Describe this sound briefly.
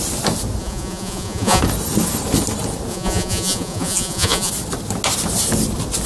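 A sheet of A4 paper being folded and creased by hand: irregular rustles and crisp crinkles as it is bent and pressed flat, with soft scrapes of fingers and paper on the table.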